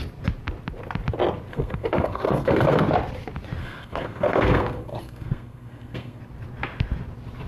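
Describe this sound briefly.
A car battery being lowered into its tray and shifted into place.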